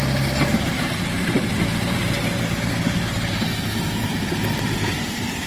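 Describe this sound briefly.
JCB 3DX backhoe loader's diesel engine running steadily under load as the machine pushes and levels soil with its front bucket.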